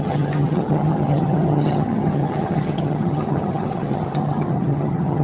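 Steady road and engine noise heard inside a moving car's cabin: an even low rumble with no breaks.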